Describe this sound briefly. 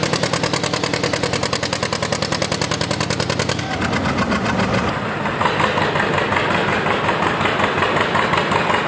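John Deere two-cylinder tractor engine working hard under load as it drags a loaded pulling sled, with a rapid, even exhaust beat.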